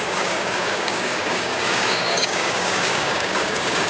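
Herzog ballast hopper cars of a Norfolk Southern freight train rolling past: a steady clatter of steel wheels on the rails, with a brief high-pitched wheel squeal about two seconds in.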